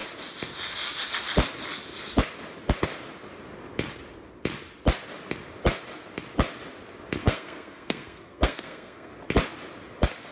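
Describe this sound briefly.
Aerial fireworks going off in quick succession.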